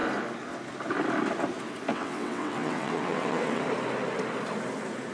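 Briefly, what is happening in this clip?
Ex-Hagen heritage tram 337 passing close by, its wheels rolling over the rails, getting louder as it nears.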